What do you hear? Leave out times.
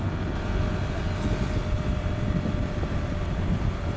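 Honda ADV160 scooter's single-cylinder engine running steadily under way, with wind buffeting the microphone.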